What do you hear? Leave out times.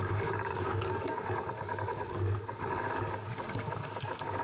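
Mountain bike ridden along a dirt trail, heard from a camera mounted on the bike: a steady rumble of tyres and drivetrain with scattered clicks and rattles.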